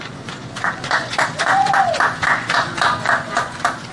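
Applause after a speech: a few hands clapping steadily in distinct claps, about three to four a second, starting about a second in.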